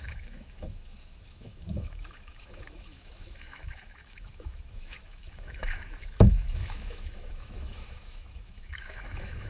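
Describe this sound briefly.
Kayak paddling.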